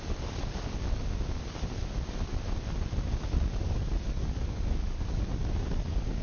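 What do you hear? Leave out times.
Steady low rumble of road, tyre and wind noise inside a car driving at highway speed.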